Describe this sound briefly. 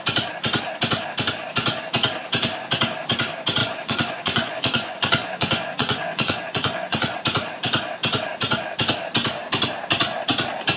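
1952 John Deere MT's two-cylinder engine idling steadily.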